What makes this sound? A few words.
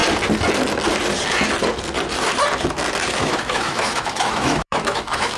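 balloons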